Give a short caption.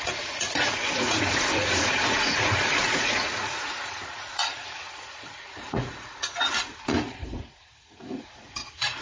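Pork meatballs sizzling in sauce in a stainless steel sauté pan.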